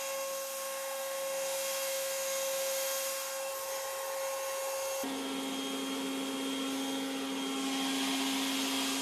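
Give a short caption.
Cordless battery leaf blower running flat out with a steady whine over a rush of air, blowing a pile of dry leaves.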